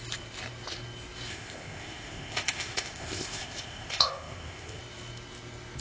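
Kale leaves being snapped off at the stem by hand, a scatter of small snaps and leaf rustles over a steady low hum. A short high beep sounds about four seconds in.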